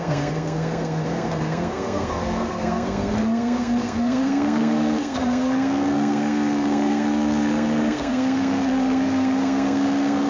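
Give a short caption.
Toyota Corolla 1600 GT rally car heard from inside the cabin.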